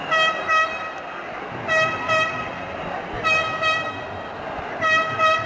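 A car horn tooting in a rhythmic pattern: two short toots close together, repeated four times about a second and a half apart, over the steady noise of a large crowd.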